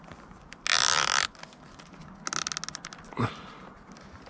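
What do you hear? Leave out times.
Plastic zip tie pulled through its ratchet to cinch a cable.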